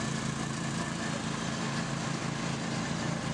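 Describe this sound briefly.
Riding lawn mower engines running steadily at racing speed.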